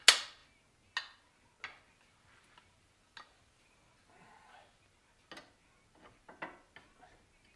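Irregular metal clicks and knocks as a Caltrac traction bar and leaf spring assembly is handled and fitted together by hand. The loudest knock comes just under half a second in, and smaller ones follow every second or so.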